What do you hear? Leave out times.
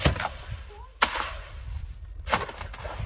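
Steel shovel scraping and scooping through a cement mix in a metal wheelbarrow, in repeated rough strokes as the mortar is turned and lifted.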